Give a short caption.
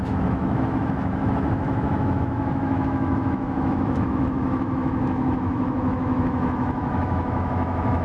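A 1998 Ford F-250's natural-gas-fuelled V8 engine accelerating hard from a standstill, heard from inside the cab.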